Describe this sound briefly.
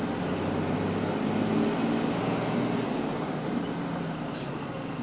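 Inside a Mitsubishi Fuso Aero Midi KK-MK27HM mid-size low-floor bus under way.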